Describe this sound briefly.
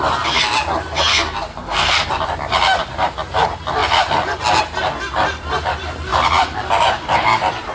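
A flock of flamingos calling without pause: many short honks overlapping in a continuous chatter.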